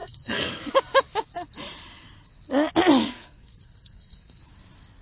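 A woman's short grunts, breaths and a drawn-out falling groan as she strains against a big fish on rod and reel, over a steady high-pitched insect buzz.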